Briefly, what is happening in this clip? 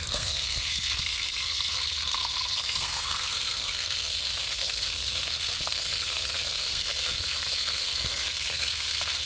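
Fish frying in hot oil.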